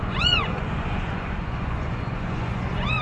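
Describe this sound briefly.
Newborn kittens mewing.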